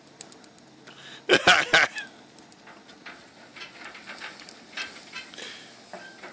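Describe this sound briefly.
A man's wordless vocalising.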